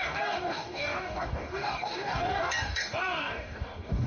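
Overlapping ringside voices calling out during a boxing bout, with two sharp clinks close together about three seconds in.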